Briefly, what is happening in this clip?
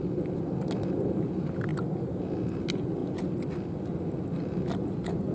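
Cats eating wet cat food from plastic trays: scattered, irregular wet chewing clicks and smacks, over a steady low background rumble.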